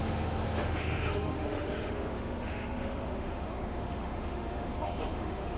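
An engine running steadily, with people talking in the background. About two seconds in, its low drone drops away and a steadier, higher hum takes over.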